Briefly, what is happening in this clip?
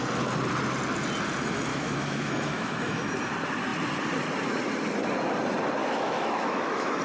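Steady city street noise of road traffic, with a tram moving along its tracks.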